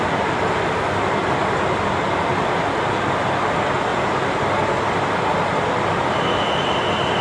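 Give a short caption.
KiHa 40 diesel railcar standing at a platform with its diesel engine idling steadily.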